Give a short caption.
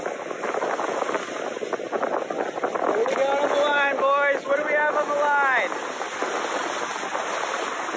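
Strong wind and choppy lake waves breaking against shoreline boulders: a loud, rushing noise that surges and eases with the gusts throughout.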